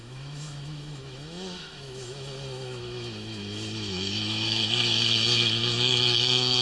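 Off-road race vehicle's engine running hard along a gravel desert track. Its pitch dips briefly twice, and it grows steadily louder as it approaches.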